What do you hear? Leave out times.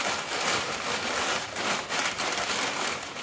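Pink butcher paper rustling and crinkling as it is folded and pressed tight around a rubbed brisket, with a few sharper crackles as folds are creased.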